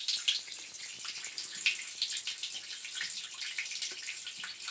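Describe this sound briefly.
Water steadily hissing and spattering from a leaking pipe flange joint that has been bound with rope.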